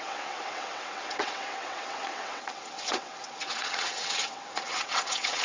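Two sharp knocks or chops, the second much louder, then a broken run of scraping and rustling.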